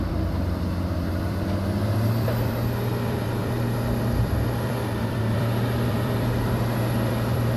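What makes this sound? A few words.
dump truck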